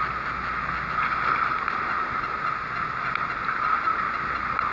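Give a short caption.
Steady wash of wind and water around a small boat at sea.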